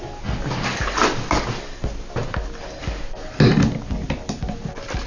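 Small clicks and knocks of a plastic trigger spray bottle being handled, its sprayer top fitted and screwed on, with one sharper knock about two-thirds of the way in.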